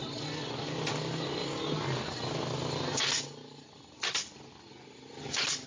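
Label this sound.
staple gun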